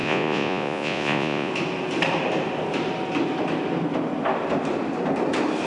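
Cooperage workshop din: irregular hammer blows as coopers work on casks and their metal hoops, several knocks a second at uneven spacing over a steady background of shop noise.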